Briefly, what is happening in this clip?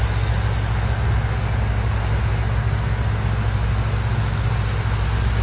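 New Holland combine harvester running steadily while harvesting wheat: a constant low engine and threshing hum that holds the same level throughout.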